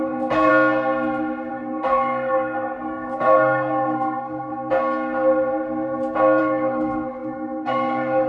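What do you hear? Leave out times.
The great bell (Grand'Cloche) of a church swinging at a high angle in full peal, its clapper striking at a steady rhythm. Each stroke rings on into the next over a constant deep hum note.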